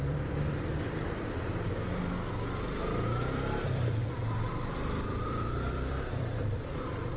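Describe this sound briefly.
Motorcycle engine running as the bike rides along slowly, its low note stepping up and down with the throttle, under steady road and wind noise.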